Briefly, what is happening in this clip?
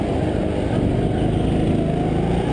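Go-kart engine running flat out around the track.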